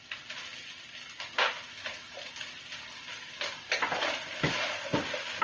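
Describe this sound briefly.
Wooden spatula stirring and scraping fried rice with shrimp and mixed vegetables around a hot granite-coated wok, over a faint sizzle.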